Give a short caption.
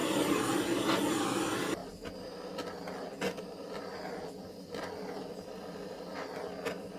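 A steady rushing blast from a heating tool warming the freshly varnished metal frame, the stage that turns thermochrome varnish to a chrome look.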